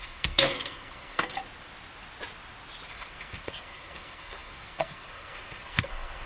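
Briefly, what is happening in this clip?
Split firewood being handled and stacked upright against a small camp wood stove: irregular hollow wooden knocks and clunks as pieces are set down and tapped against each other.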